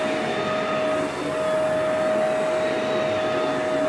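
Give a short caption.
Shark Navigator NV201 upright vacuum cleaner running and being pushed back and forth over carpet, a steady motor whine over the rush of air. It is running normally, with no fault found after a reported clog.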